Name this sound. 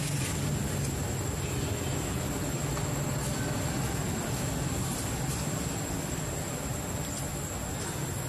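motor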